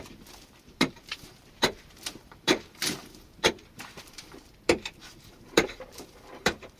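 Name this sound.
knocking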